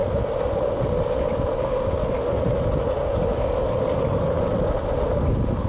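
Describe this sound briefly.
Wind buffeting the camera microphone and tyre noise from a KTM Duke 200 coasting downhill with its engine switched off, in neutral.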